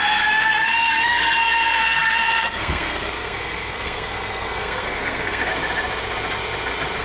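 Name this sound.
die grinder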